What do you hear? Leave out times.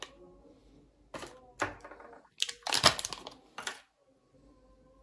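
Clear plastic packaging crinkling and rustling in short bursts with light clicks as a smartwatch and its strap are handled.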